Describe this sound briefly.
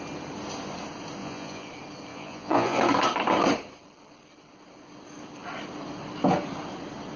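Hard objects being handled on a wooden workbench.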